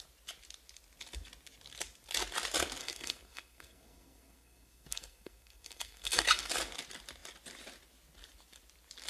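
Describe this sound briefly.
Foil trading-card packs torn open and pulled apart by hand, one after another.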